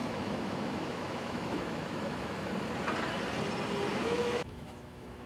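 Steady rushing outdoor background noise that cuts off abruptly about four seconds in.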